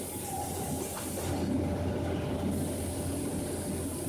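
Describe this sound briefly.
Automatic metal-disc grinding and washing machine running.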